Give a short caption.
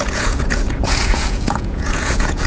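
Hands rummaging through shredded paper packing in a cardboard box.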